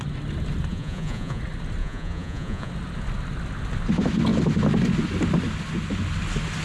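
Low rumble and fast clatter of bicycle wheels rolling over wooden boardwalk planks, turning louder and rattlier for about a second and a half some three and a half seconds in. A rushing hiss comes up at the same point and carries on.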